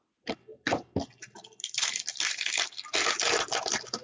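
A Topps Chrome baseball card pack's foil wrapper being torn open and crinkled. A few light taps come first, then from about two seconds in a dense crackling tear.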